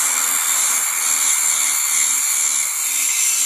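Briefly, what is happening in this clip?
12 V 775 DC motor spinning a small abrasive cutting disc, grinding a metal strip with a steady high hiss.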